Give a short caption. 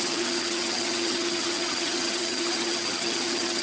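Steady drone of the Extra 300L's piston engine and propeller heard inside the closed cockpit, with rushing air and several constant hum tones, holding an even pitch and level at steady power.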